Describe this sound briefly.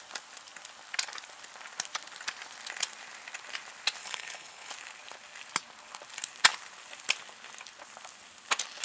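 Egg frying in oil in a nonstick frying pan: a steady sizzle full of small crackles and pops.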